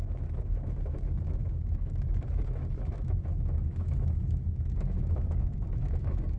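Car driving in the rain, heard from inside the sedan's cabin: a steady low engine and tyre rumble, with rain hitting the car as a haze of fine ticks.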